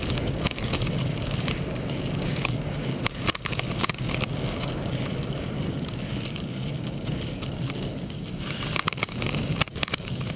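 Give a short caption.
Steady rush of wind and road rumble picked up by a camera mounted on a moving road bicycle, with frequent small clicks and knocks as the bike rolls over the road surface.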